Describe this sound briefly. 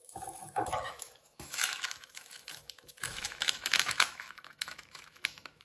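A crinkly plastic LEGO minifigure blind bag is rustled and torn open, and the small hard plastic parts rattle and click against each other and the table. The sound comes in irregular bursts separated by short pauses.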